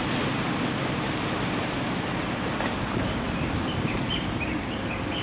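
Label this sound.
water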